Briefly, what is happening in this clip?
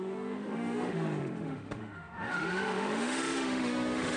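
Subaru rally car's turbocharged flat-four engine revving hard up and down again and again while drifting, with tyres skidding.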